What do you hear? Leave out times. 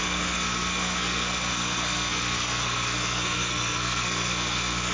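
Steady, unchanging machine-like hum and hiss with several steady tones and no events: noise on the track of silent film footage, not sound from the scene shown.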